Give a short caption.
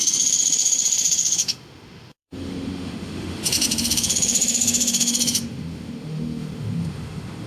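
Sunda pygmy woodpecker calling.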